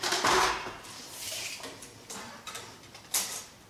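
Rustling and light knocks of a tape measure being handled and held up into the corner of a frame, loudest near the start, with one sharp click a little after three seconds in.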